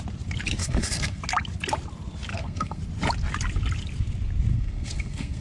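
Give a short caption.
A stick jabbing and stirring in a water-filled mud crab burrow in mangrove mud: repeated small sloshes and splashes of muddy water, broken by short sharp clicks.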